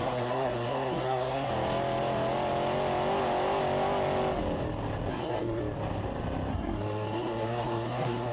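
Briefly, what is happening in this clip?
Dirt late model's 602 crate small-block V8 at racing speed, heard from inside the cockpit.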